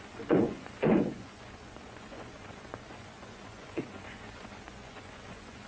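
Two loud thumps about half a second apart, then a faint knock about three and a half seconds in, over the steady hiss of an old film soundtrack.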